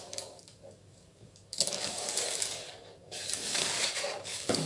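Red felt-tip marker drawn along a wooden ruler across pattern paper: two long strokes of the tip rubbing on the paper, starting about two seconds in, with a few light clicks of the ruler and marker before them.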